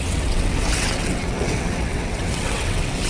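Wind buffeting the microphone over water lapping at a river shore, with two brief splashing hisses, about half a second in and near the end.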